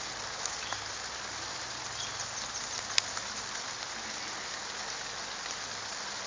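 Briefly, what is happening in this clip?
Light rain falling steadily.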